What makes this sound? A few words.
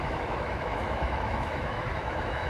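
freight train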